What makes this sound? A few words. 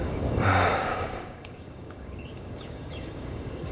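sigh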